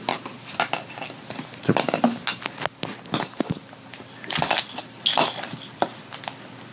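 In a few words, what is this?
toy rings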